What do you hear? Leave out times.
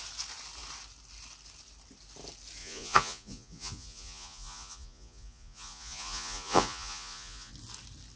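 Clear plastic bags crinkling and rustling in stretches as plastic cups wrapped in them are handled, with a few sharp knocks of things set down on a wooden workbench.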